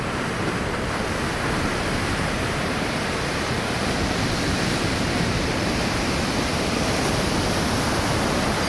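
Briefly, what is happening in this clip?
Ocean surf breaking on a beach.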